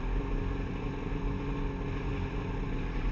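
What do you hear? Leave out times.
Jet ski engine running at a steady cruising speed, its drone drifting slightly up and down in pitch, with water rushing along the hull and wind on the microphone.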